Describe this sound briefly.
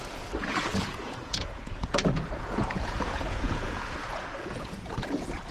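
Wind buffeting the microphone, with splashing and a few sharp knocks as a person wades through shallow water and climbs aboard a small boat.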